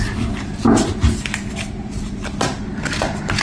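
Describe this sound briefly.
A deck of thin oracle cards being shuffled by hand: many quick, irregular clicks and slides of card on card, with a few louder snaps.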